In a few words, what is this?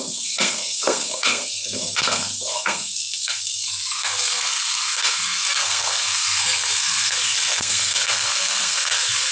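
stir-frying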